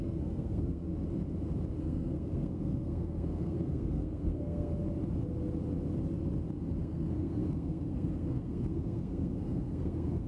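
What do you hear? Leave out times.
Steady cabin drone of a Boeing 737-700 in flight, heard from a window seat: the CFM56 engines and the airflow over the fuselage, deep and even, with a faint hum above it.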